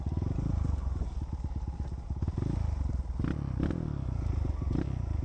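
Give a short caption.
Dirt bike engine revving up and down repeatedly as it climbs and rides a grassy trail under load.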